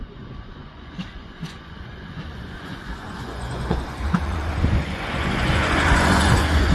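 A diesel multiple unit passing close by: a low rumble that builds over the last few seconds, with a few clanks of wheels over rail joints from about four seconds in.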